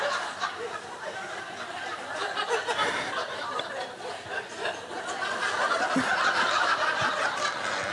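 An audience chuckling and laughing, with scattered murmurs, the laughter swelling again a little past halfway.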